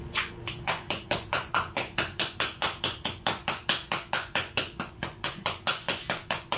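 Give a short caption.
Aerosol spray paint can being shaken.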